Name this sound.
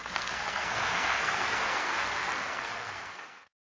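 audience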